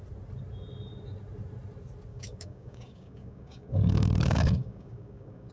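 Car tyres running over painted rumble strips: a loud, rough burst lasting under a second, about three and a half seconds in, over the steady low drone of the moving car heard from inside the cabin.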